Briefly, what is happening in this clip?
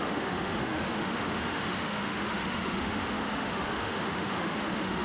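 Freight train of ethanol tank cars rolling past close by: loud, steady wheel-on-rail noise.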